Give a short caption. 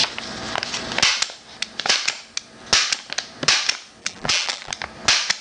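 MAX HD-50DF flat-clinch stapler, held in one hand, firing staple after staple through paper.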